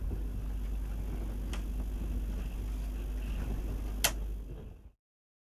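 Steady low background hum with two faint clicks, about two and a half seconds apart, before it fades to silence near the end.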